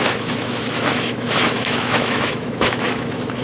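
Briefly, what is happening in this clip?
Ripstop nylon fabric of a stuffed-in daypack rustling and crinkling as a hand squeezes and compresses it: a run of short, irregular scratchy rustles. A steady low hum runs underneath.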